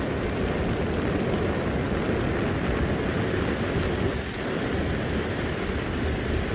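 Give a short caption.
Storm surf breaking on a sandy shore, a steady rush of waves, with strong wind buffeting the microphone as a low rumble.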